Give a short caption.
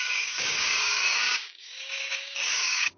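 An angle grinder with a thin cutting disc grinds a steel knife blank: a loud, harsh hiss of steel being ground away, with the motor's whine underneath.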